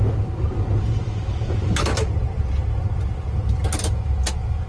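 Steady low hum inside a Sunrise Express sleeper-train compartment, with a few brief clicks and knocks from handling things in the room: one about one and a half seconds in, and two close together about three and a half seconds in.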